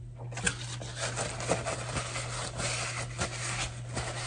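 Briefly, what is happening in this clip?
Close-miked eating: biting into and chewing a breakfast croissant sandwich and a crunchy fried potato piece, with sharp crunches, wet chewing and mouth clicks. A steady low hum runs underneath.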